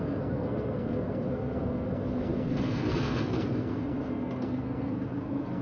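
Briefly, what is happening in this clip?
Mercedes-Benz Citaro G C2 articulated city bus idling at a stop, its rear-mounted engine running steadily.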